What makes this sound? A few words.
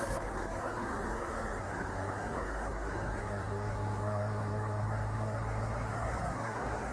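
river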